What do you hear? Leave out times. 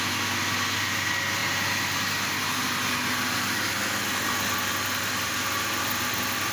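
Atta chakki flour mill running, belt-driven by its 15 hp electric motor: a steady mechanical whir with a low hum underneath.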